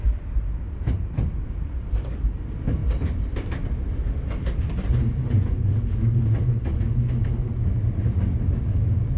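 Hankyu 7000 series electric train running, heard from inside the car: a steady low rumble with sharp wheel clicks over rail joints scattered throughout. A low hum joins about halfway through.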